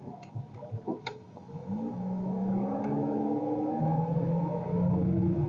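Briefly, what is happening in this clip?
Cabin sound of a 1987 VW Fox's 1.6-litre carburetted four-cylinder engine pulling the automatic car up a steep hill.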